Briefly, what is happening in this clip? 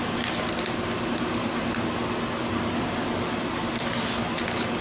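Light taps and short scratches of a paint marker's tip dabbing dots onto a paper journal page, scattered irregularly.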